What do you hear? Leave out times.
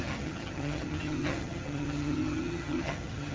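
Street traffic: a steady low engine rumble and hum that drops in pitch now and then, with a few sharp knocks and clinks from the stall.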